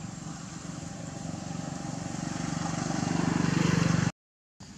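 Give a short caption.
Outdoor background noise: a steady low rumble with a thin, steady high-pitched tone above it, and a few faint clicks.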